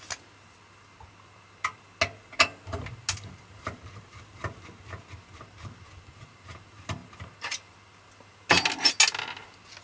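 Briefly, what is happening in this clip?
Screwdriver turning out screws from a DVD recorder's sheet-metal back panel: scattered metallic clicks and scrapes, with several longer rattling bursts.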